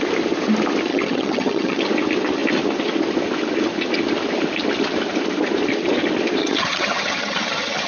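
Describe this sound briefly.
Chunks of pork bubbling and crackling as they fry in their own rendered lard in a large iron pan, with scattered spits and pops.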